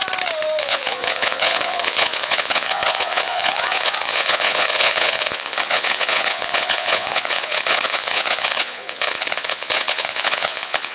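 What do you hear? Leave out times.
Ground fountain firework spraying sparks with a dense, continuous crackle of many small pops.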